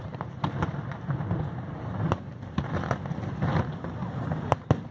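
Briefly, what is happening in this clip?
Fireworks going off.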